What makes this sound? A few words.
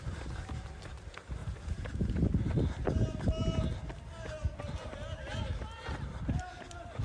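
footsteps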